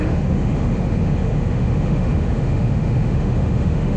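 Steady low rumble of a heavy truck's diesel engine and road noise inside the cab while cruising on the highway.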